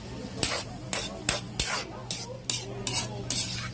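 A metal spatula scraping and stirring around a metal wok, about two irregular strokes a second, over the sizzle of chilies, onions and garlic frying in soy sauce and vinegar.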